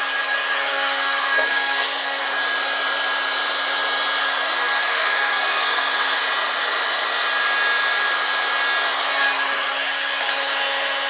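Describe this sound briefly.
Heat gun blowing steadily with a whining motor tone, heating foam to soften it for bending.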